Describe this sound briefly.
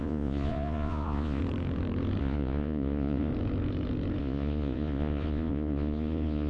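Motorbike engine running steadily under way.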